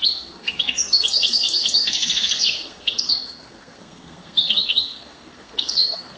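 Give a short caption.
European goldfinch singing.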